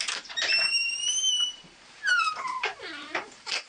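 A door creaking open: a couple of clicks, a long high hinge squeak that rises slightly, then a shorter squeak falling in pitch, and one sharp click near the end.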